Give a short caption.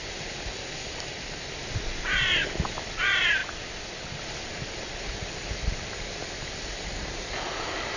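Steady hissing sizzle of lamb deep-frying in hot ghee over a wood fire.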